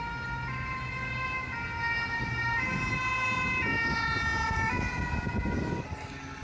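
Fire brigade rescue ambulance (VSAV) passing with its French two-tone siren, alternating between two notes about once a second, over engine and road noise. It grows louder as it approaches and is loudest around three and a half to five and a half seconds in. Its notes then drop in pitch and fade as it moves away.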